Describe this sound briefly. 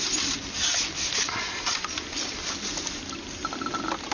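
Ripe black olives scooped by hand and dropped into a glass jar: faint soft pattering with a few scattered light clicks.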